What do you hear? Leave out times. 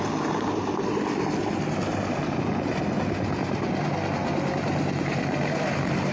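Military helicopter flying low.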